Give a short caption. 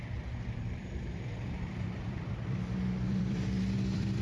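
A motor vehicle approaching, its engine hum and road noise growing steadily louder.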